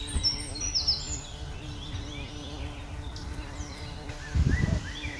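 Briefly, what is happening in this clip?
Outdoor garden ambience: birds chirping over a low steady hum.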